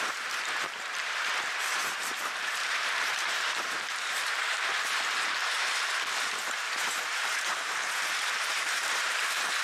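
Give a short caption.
Continuous splashing and rushing of choppy lake water as a retriever bounds through the shallows, swelling and easing.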